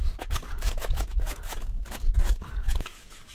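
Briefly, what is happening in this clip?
Kansept Model 6 folding knife slicing strips off a sheet of cardboard, each cut a short rasping scrape of steel through corrugated board. A few longer drawn cuts come first.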